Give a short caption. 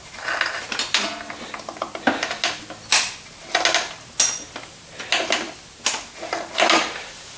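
Motorcycle drive chain clinking and rattling in irregular bursts as it is fed by hand over the rear sprocket.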